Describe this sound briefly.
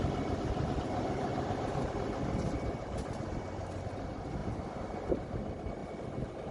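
1981 Versatile 895 tractor's Cummins 855 inline-six diesel idling steadily.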